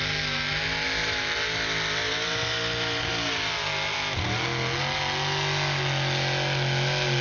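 A pulling tractor's engine running hard under load as it drags a weight-transfer sled, a loud steady drone that sags briefly in pitch about halfway through and then climbs back.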